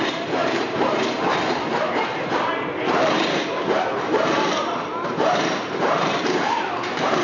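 Pneumatic impact wrenches whirring and rattling in short bursts as the lug nuts are run onto the race car's new wheels during a fast tire change, with voices around them.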